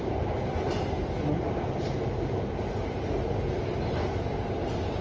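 Bangkok MRT Blue Line train running on its elevated track, heard from inside the carriage as a steady low running noise.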